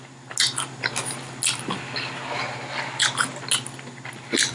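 A person chewing a soft glazed donut, with faint, irregular mouth clicks and smacks.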